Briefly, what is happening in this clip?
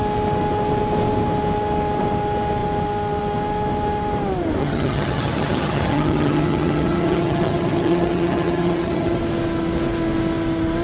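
Onboard sound of a HobbyKing Bix3's electric pusher motor and propeller in flight: a steady whine over wind rush, its pitch shifting slightly with throttle.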